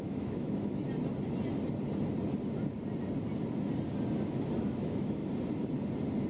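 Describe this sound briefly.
Steady cabin noise inside an Airbus A321-211 in flight: the even roar of its engines and the airflow over the fuselage, heard from a window seat.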